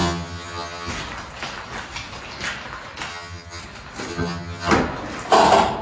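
A few faint, scattered knocks and thumps, with a sharper, louder knock about five and a half seconds in, as someone moves around and handles a Land Rover Series 3.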